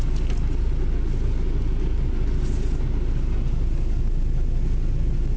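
Steady low rumble of a car driving, heard from inside the cabin.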